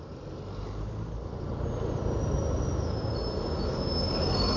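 Low traffic rumble building steadily louder, with a high metallic squeal of several held tones setting in about two seconds in and growing stronger near the end.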